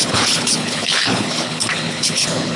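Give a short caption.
Aerosol can spraying in short, repeated hissing bursts, over a steady low hum.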